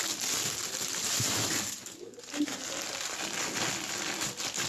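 Plastic bag and wrapping crinkling and rustling as they are handled, in two stretches with a short break about two seconds in.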